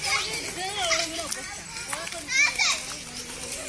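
Children's voices chattering and calling over one another, with a louder, high-pitched call about two and a half seconds in.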